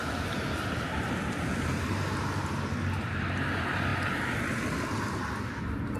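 Steady low rumble of motor-vehicle traffic, swelling in the middle and easing off toward the end. The sound cuts out for an instant just after the start.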